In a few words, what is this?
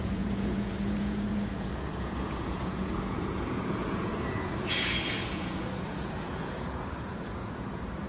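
bus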